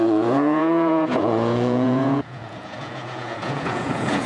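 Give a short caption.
Citroën DS3 rally car engine revving hard, its pitch climbing and dropping through gear changes and lifts for corners.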